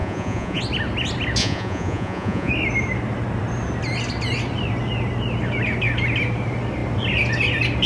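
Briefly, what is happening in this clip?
Many small songbirds chirping and calling at once, short high notes packed close together, over a steady low background hum.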